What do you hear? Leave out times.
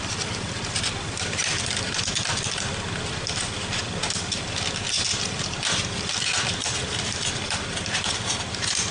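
Thin clear plastic clamshell packaging tray clicking and crinkling faintly as fingers pry small accessories out of it: scattered light clicks with a couple of short rustles.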